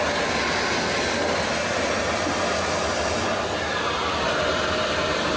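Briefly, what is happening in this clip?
Vacuum cleaner running steadily, with air rushing through its hose and brush nozzle; the hiss brightens and dulls a few times.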